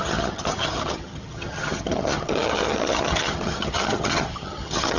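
Foam model-airplane wing and its bundled servo wires rubbing and scraping as the wing is pushed home into the fuselage, in irregular scuffs and scratches that are busiest in the middle.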